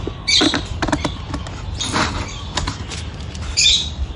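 Cardboard being handled and rubbed against the inside of a hard plastic scooter top case: a handful of irregular short scratches and rustles.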